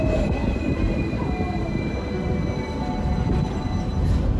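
Hong Kong double-decker tram running slowly on its rails, heard from on board, with its steel wheels squealing in thin high tones that fall slightly in pitch over the running noise.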